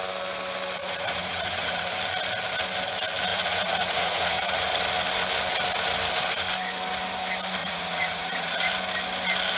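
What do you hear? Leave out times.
Desktop 3018 PRO CNC router running, its spindle whining steadily with a constant hum while the bit mills lettering into hard beech wood.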